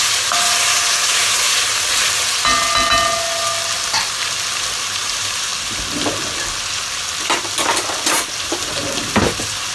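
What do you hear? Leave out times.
Chopped onion, sweet peppers and herbs sizzling steadily in hot oil in a cast aluminium pot. A spoon stirring them scrapes and knocks against the pot now and then.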